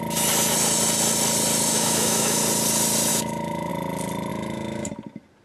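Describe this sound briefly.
Airbrush spraying paint.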